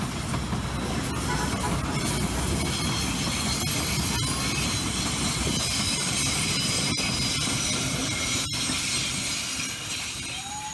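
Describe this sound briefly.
Metrorail electric commuter train passing close by.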